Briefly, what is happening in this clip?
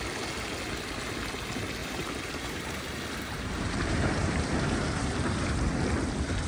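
Water pouring from a stone village fountain's spouts into its basin, a steady splashing trickle.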